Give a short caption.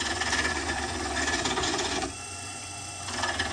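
Small wood lathe spinning a wooden pen blank while a hand-held turning tool cuts it in repeated passes.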